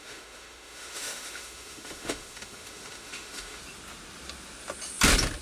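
Steady hiss of heavy rain from a tropical storm, heard through a window, with a sharp tap about two seconds in and a loud thump close by about five seconds in.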